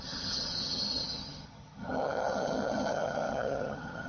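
A man's slow, faint, audible breathing: a soft breath, then after a brief pause a longer, louder one.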